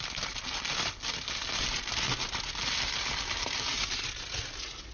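A clear plastic bag being opened and crinkled by hand, with many small crackles and a few sharper snaps, the rustling easing off towards the end.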